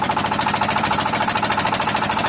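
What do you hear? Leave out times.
Small outrigger boat's engine running steadily, a rapid, even chugging.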